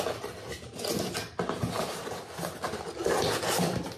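Handling of a small cardboard box and crinkled packing paper: irregular rustling and light clicks of card as the box is opened and a paper-wrapped mug is pulled out, with a louder burst of rustling about three seconds in.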